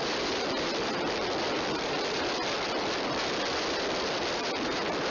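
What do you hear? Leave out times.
Motorcycle ridden at road speed: a loud, steady rush of wind on the microphone mixed with the noise of the running engine.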